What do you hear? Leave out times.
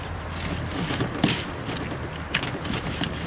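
Fingers rubbing wet, silty pond mud through a metal mesh sieve: a continuous gritty scraping with a few irregular sharp clicks.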